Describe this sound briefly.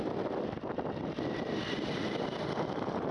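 Wind buffeting the microphone and the steady rush of riding on a moving motorbike in road traffic, with passing motorbikes.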